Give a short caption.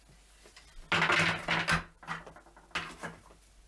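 Hard plastic parts of a floor fan's stand and cross-shaped base knocking and clattering as they are fitted together and handled. The knocks are scattered.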